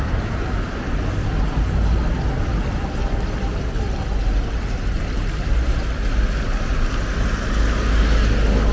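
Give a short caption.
Street traffic.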